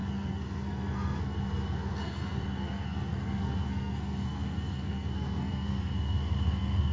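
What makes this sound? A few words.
diesel locomotive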